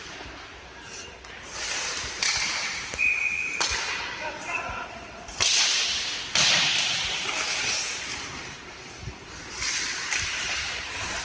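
Ice hockey play heard from the stands: skate blades hissing and scraping on the ice in repeated swells, with several sharp cracks of sticks, puck and boards. A brief high-pitched tone sounds about three seconds in.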